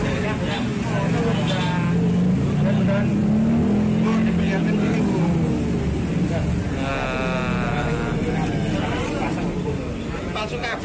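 An engine running, its pitch and level rising around the middle and easing back down, with voices talking over it.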